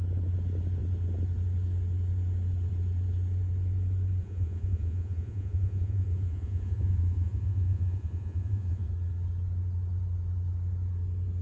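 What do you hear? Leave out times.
A 1976 Corvette Stingray's 350 small-block V8 idling with a low, steady rumble, heard from inside the cabin. The engine is fully warmed up, with water temperature at about 200°.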